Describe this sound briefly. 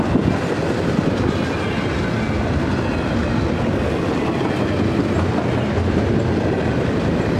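CSX double-stack intermodal freight train's container well cars rolling past at speed: a loud, steady rumble and clatter of steel wheels on the rails, with wavering high squeals from the wheels now and then.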